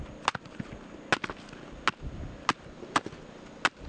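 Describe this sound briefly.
Apples being chopped in half with a serrated blade against dirt ground.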